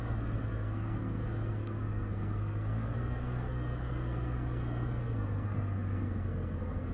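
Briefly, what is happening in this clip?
Engine of a Jinling 250 ATV running under way.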